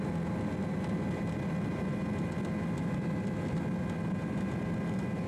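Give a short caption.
Helicopter engine and rotor noise heard from inside the cabin in flight: a loud, steady drone with a constant whine over it.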